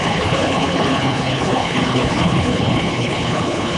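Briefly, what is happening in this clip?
TfL Rail Class 345 electric train running past close by: a steady hum of several pitched tones from its traction equipment over wheel and rail rumble.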